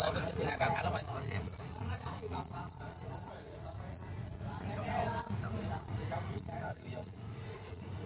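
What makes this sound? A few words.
cricket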